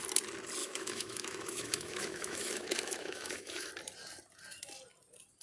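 Hard plastic wheels of a toddler's toy tricycle rolling over rough asphalt, a steady gritty crackle that fades away after about four seconds.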